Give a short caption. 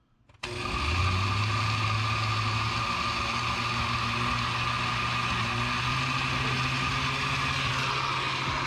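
Countertop blender switching on suddenly and running steadily, blending frozen fruit, banana, yogurt and soy milk into a thick smoothie.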